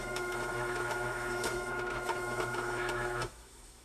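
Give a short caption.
Ultra wet grinder's motor running steadily under load, turning the atta kneader paddle through wheat dough, with a steady whine.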